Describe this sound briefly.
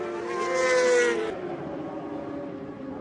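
Racing motorcycles passing at high revs, one after another, their engine notes rising as they come close and sliding down as they pull away.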